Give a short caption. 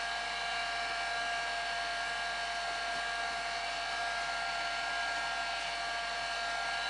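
Electric heat gun running continuously, a steady airflow hiss with a constant whine from its fan motor, as it heats craft foam to soften it for shaping.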